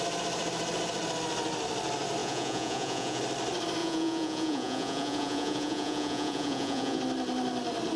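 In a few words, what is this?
electric drill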